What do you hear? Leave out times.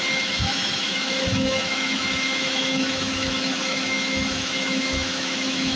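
A steady machine-like whirring hum with a few constant tones in it, and scattered faint low thumps.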